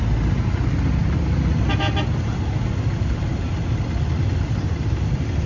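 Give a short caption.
Road traffic.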